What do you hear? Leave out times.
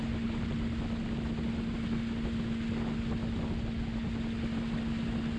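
Motor of a small passenger boat running steadily at cruising speed, a constant hum, with wind buffeting the microphone and water rushing from the wake.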